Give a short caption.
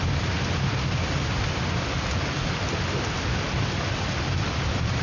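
Heavy tropical rain falling steadily on forest foliage, a dense hiss with scattered drop ticks.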